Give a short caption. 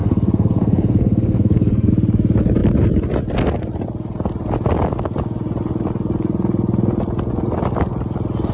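Royal Enfield motorcycle engine running steadily at road speed.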